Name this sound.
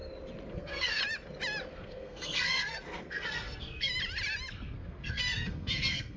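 seabirds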